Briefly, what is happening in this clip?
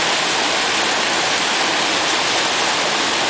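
Small waterfall spilling down rock into a pool: a steady, even rush of falling water, weighted toward the high end.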